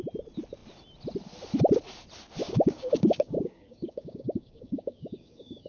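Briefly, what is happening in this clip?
Male Gunnison sage-grouse displaying on a lek.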